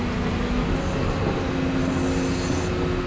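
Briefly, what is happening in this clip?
Volvo EC235EL excavator's diesel engine running steadily under work, heard from the cab.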